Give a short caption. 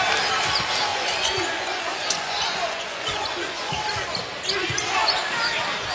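Arena crowd murmuring while a basketball is dribbled on a hardwood court, with repeated bounces and short sneaker squeaks from the players.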